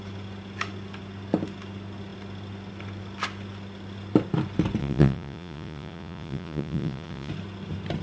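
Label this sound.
cordless drill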